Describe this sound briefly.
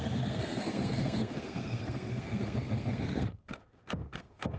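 Cordless drill boring through old wooden wall boards.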